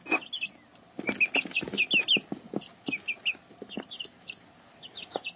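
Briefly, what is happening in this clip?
Young chicks peeping in short runs of high chirps while pecking at feed crumbles, making sharp irregular taps.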